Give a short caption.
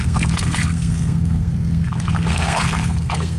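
Shallow muddy water and wet mud being worked by hand and trodden through: irregular splashing, sloshing and squelching throughout, over a steady low hum.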